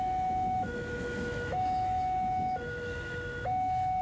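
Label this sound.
level-crossing alarm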